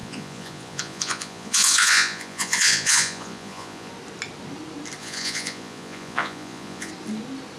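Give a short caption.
King crab leg shell being cracked and broken apart by hand close to the microphone.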